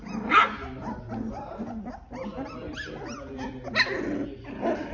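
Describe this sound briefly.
A litter of three-week-old American Staffordshire terrier puppies yipping and whining over one another, with many short high calls. Three louder yelps stand out.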